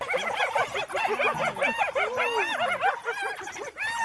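A pack of African wild dogs twittering: many rapid, high-pitched chirping calls overlapping one another, with a few lower calls mixed in. They start just after a brief break at the very beginning.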